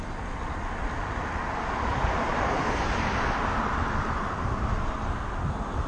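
A car overtaking from behind. Its tyre and engine noise swells to a peak about three seconds in and fades as it pulls away, over a steady low wind rumble on the microphone.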